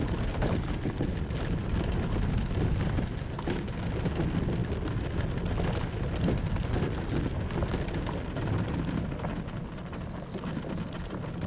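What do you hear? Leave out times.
Towing noise: the rumble and rattle of a kayak trailer rolling over a gravel road, with wind rushing over the microphone.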